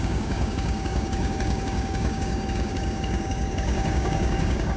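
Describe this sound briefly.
Class 50 diesel locomotive's English Electric 16CSVT V16 engine idling at a standstill: a steady low beat with a constant whine above it.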